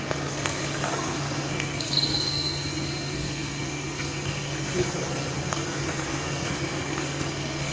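Steady hum of an electric fan. About two seconds in there is a brief high squeak, and about five seconds in a single light tap.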